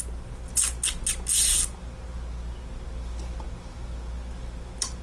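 A few short scratchy rustling noises, a cluster of them about a half to one and a half seconds in and one more near the end, over a steady low electrical hum.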